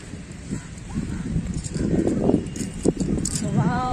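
Wind buffeting the phone's microphone: a steady low rumble that swells into louder, uneven gusts about halfway through.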